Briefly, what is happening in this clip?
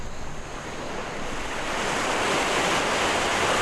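Ocean surf breaking and washing up onto a beach.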